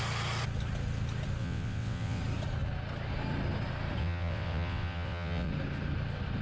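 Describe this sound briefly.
Electric recovery winch on the front of a Toyota Hilux reeling in its line to pull a car out of floodwater, its motor running steadily under load over the pickup's running engine.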